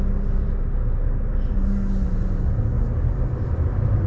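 Semi-truck's diesel engine running at low speed during a slow parking manoeuvre, a steady low rumble.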